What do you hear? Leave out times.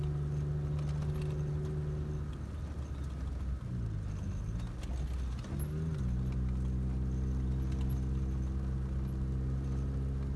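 Toyota Tacoma pickup's engine running under way on a dirt trail, heard from inside the cab as a steady drone.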